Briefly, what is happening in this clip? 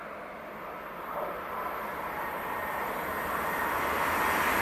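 Stadler KISS double-deck electric multiple unit passing through a station.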